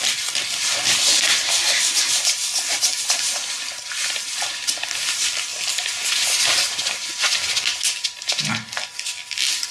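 Rope being pulled through and wrapped around a leg for a single-column tie: a continuous rustling hiss of rope sliding and rubbing, with many small clicks.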